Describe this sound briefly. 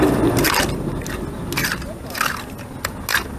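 A small metal hand tool digging and scraping into wet, gritty mud.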